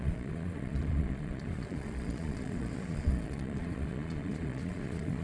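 Steady low hum of room air conditioning, with a few faint scrapes and taps as a hobby knife presses masking tape into the edge of a plastic RC wheel rim.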